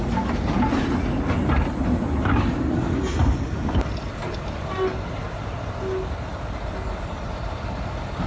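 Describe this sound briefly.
Steam-hauled passenger train moving slowly behind the O2 class 0-4-4T tank engine.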